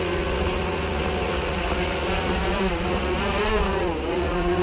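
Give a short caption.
DJI Phantom 3 quadcopter's propellers whining steadily in flight.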